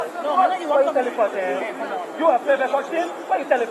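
Overlapping voices of several people talking and calling out at once, in short broken phrases.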